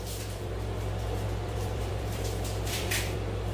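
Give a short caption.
Rustling and rubbing as a coiled heavy-duty extension cord and its wrapping are handled.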